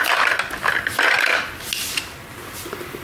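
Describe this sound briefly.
Plastic letter blocks clattering and knocking against the plastic wagon and engine of a VTech Sit-to-Stand Ultimate Alphabet Train as a toddler handles them. They come in scattered bursts of clicks and rattles.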